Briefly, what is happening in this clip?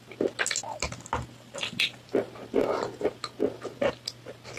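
A person chewing and crunching something dry and chalky close to the microphone: irregular crisp crackles and crunches with wet mouth sounds.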